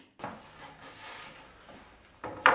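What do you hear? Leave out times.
Cordless driver spinning screws home in short bursts: three quick runs.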